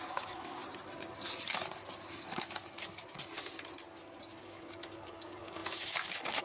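A folded paper instruction sheet being unfolded and handled, the paper crackling and rustling, with louder rustles about two seconds in and again about six seconds in.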